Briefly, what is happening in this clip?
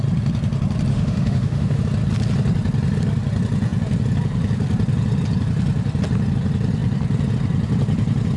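ATV engines running.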